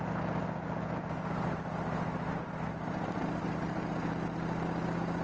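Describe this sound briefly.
Superformance Cobra's 7.0-litre V8 running steadily while cruising, its engine speed nearly constant, with wind and road noise in the open car.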